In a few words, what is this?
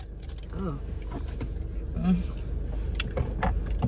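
car interior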